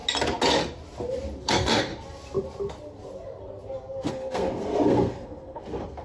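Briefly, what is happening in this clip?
Washed glass jars and their metal lids being set down on a stainless-steel draining tray, giving irregular clinks and knocks of glass on metal, a dozen or so over the stretch.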